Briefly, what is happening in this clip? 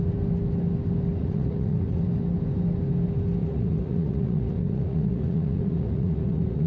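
Steady cabin noise inside an Airbus A320 on descent: a low engine drone with a constant hum, over the rush of airflow past the fuselage.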